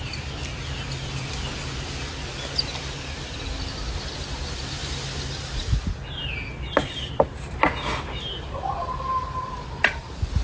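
A metal ladle clinks sharply against an enamel pot and clay bowls about four times in the second half as aşure is spooned out. Birds chirp in quick runs of notes in the background.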